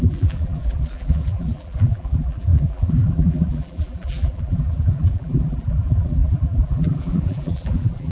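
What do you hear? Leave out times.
Continuous low, fluctuating rumble of air buffeting the microphone, with a faint steady hum underneath and a few light clicks.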